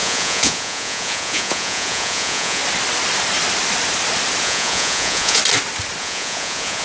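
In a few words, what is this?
beehive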